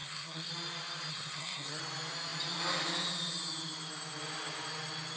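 Small quadcopter's electric motors and propellers buzzing steadily in flight, with a slight waver in pitch as it makes abrupt changes of direction, a little louder around the middle.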